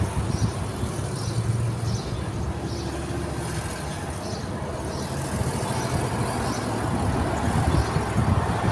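Road traffic: a motor vehicle's rumble, growing louder near the end as it comes closer. Over it, a short high chirp repeats steadily every second or so.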